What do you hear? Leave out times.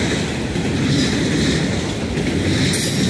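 Freight train of autorack cars passing close by, its wheels clattering over the rail joints with a heavy rumble.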